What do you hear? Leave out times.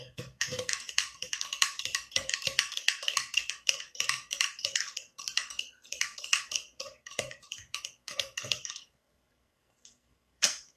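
Instant coffee powder poured from a sachet into a mug.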